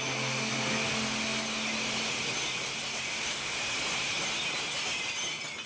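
Dense, loud clatter of many glass bottles, with a low hum underneath for the first couple of seconds, dying away near the end.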